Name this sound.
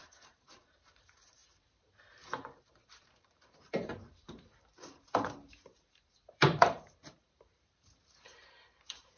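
ratchet wrench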